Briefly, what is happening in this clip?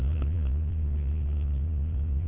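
Steady electrical mains hum, a low buzz with evenly spaced overtones, running under the recording.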